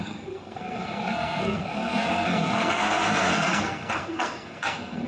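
Motorcycle engine running as the bike eases off at walking pace. A rushing noise rises and falls, loudest about two and a half seconds in, and two sharp clicks come near the end.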